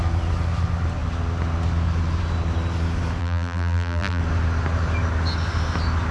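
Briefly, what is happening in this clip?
Road traffic: a steady low engine hum for most of the time.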